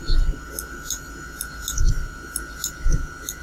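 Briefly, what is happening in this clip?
Soft, irregularly spaced clicks of a computer mouse and keyboard, about a dozen, as text in web form fields is selected and deleted. A faint steady high whine runs underneath.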